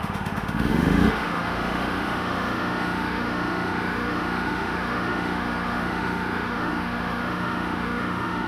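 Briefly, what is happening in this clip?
Generac GP8000E portable generator's 420cc single-cylinder engine, just started cold on the choke.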